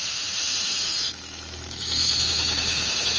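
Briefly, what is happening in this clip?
Belt grinder with a red abrasive belt grinding the steel blade of a vintage putty knife, throwing sparks as the blade is shaped into a knife: a steady high hissing rasp.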